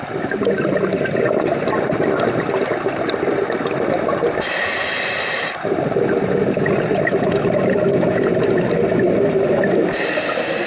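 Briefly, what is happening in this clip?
Scuba diver breathing through a regulator underwater.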